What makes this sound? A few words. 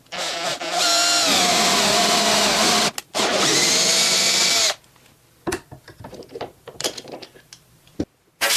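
cordless drill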